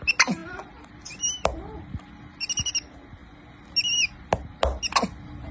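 Capuchin monkey giving short, high chirping calls, three alike about a second and a half apart, mixed with quicker squeaks that drop in pitch.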